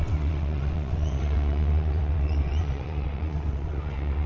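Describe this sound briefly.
Outdoor ambience: a steady low rumble.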